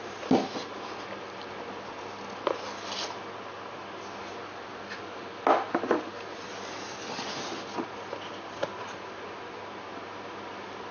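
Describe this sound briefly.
Cardboard and plastic CD album packaging being handled and unpacked on a wooden table: scattered clicks, taps and short rustles.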